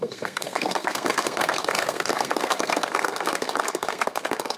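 Audience applauding: many hands clapping at a steady level for about five seconds.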